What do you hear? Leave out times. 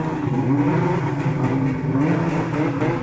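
Snowmobile engine running under a changing throttle.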